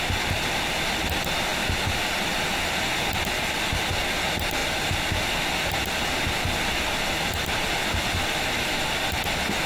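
A computer keyboard key tapped six times, one every one to two seconds, each tap a quick double click of press and release, over a steady hiss.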